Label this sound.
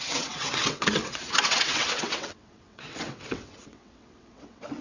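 cardboard box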